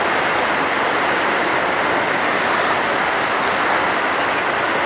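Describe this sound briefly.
Steady rushing of a fast-flowing river, unchanging throughout.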